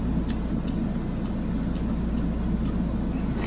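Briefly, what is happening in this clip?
Close-up eating sounds.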